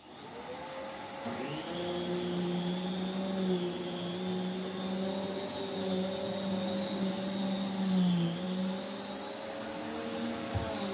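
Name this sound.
vacuum cleaner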